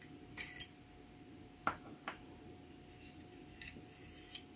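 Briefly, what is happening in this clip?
Hands working on a plastic scale model kit: two short, high scraping sounds and two pairs of light clicks from the plastic parts and hobby tools, over a faint steady hum.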